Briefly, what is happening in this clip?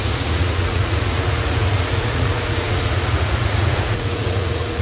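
Steady rushing noise of a workshop's ventilation fans, with a faint steady hum under it.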